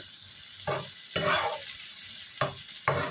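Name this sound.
frying pan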